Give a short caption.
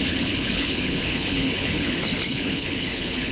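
Steady machine noise with a few faint light clinks scattered through it.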